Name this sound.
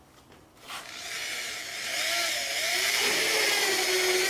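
electric drill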